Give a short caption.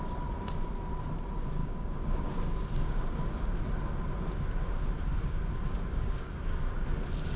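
Wind rumbling steadily on the microphone of a moving bicycle, with the bike rolling along a trail.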